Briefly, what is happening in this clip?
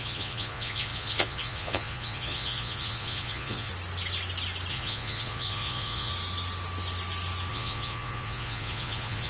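Several small birds chirping and trilling continuously over a steady low hum.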